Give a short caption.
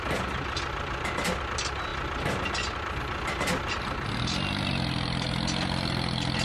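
Tractor-like engine running steadily.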